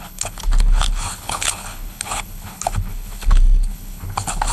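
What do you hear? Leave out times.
Computer mouse clicks and keyboard key presses, as line segments are selected and deleted one after another.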